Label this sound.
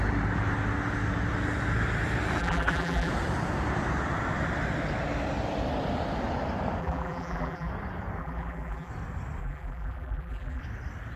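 vehicle engine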